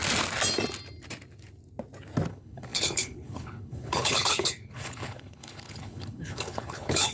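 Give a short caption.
Stainless steel motorcycle exhaust pipes and silencer being unpacked: plastic wrapping rustles in a few longer bursts, and the metal parts clink sharply against each other and the cardboard box several times.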